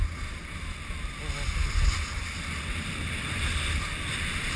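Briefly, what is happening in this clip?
Wind rumbling and buffeting on an action camera's microphone while riding down a snow slope, over a steady scraping hiss of sliding on snow.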